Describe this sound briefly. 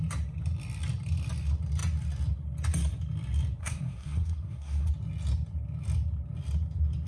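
Gone Fishin' toy game's motor and gears running steadily, turning the board with a low buzzing hum, with a few sharp plastic clicks from the fish and the toy rod.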